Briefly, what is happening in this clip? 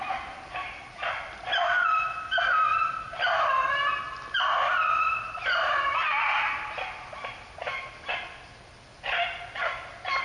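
Young beagle hounds baying as they run a rabbit's track, their calls coming in quick strings.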